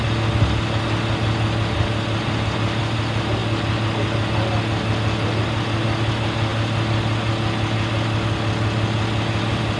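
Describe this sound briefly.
Utility truck engine idling with a steady hum while the boom is up at the pole.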